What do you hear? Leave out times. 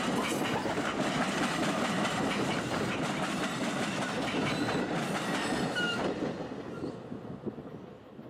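NJ Transit Multilevel double-deck coaches rolling past, the wheels clattering over rail joints with a steady rumble and brief high squeals here and there.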